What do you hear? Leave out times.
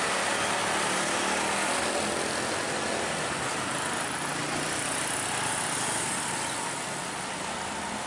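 Busy road traffic: diesel trucks, cars and motorbikes passing, a steady mix of engine and tyre noise.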